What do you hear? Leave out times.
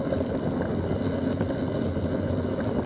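Mountain bike coasting fast down a gravel trail: a steady rush of wind on the action camera's microphone mixed with tyre rumble on loose gravel, with scattered sharp clicks and rattles.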